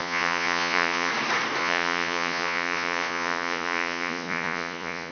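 Audience applauding, starting suddenly and easing off slightly after about four and a half seconds.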